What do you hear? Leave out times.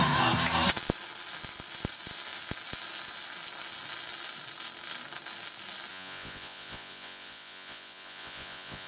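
MIG welding on steel plate: a steady crackling sizzle from the arc, with frequent sharp spatter pops.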